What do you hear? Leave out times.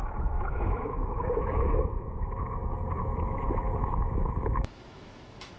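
Muffled underwater sound in a swimming pool as picked up by an underwater camera.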